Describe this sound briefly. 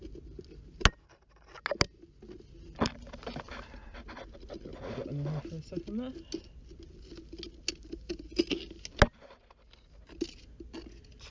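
A metal rod probing and scraping in a rock crevice, ticking and crunching against rock, shells and gravel while sand and shell are scraped out to get at a crab hiding at the back.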